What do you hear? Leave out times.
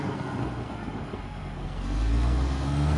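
CAT D6R XL bulldozer's diesel engine running hard with a steady drone while the dozer works brush.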